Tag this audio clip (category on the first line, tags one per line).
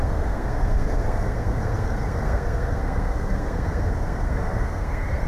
Soundscapes > Nature
soundscape
field-recording
natural-soundscape
raspberry-pi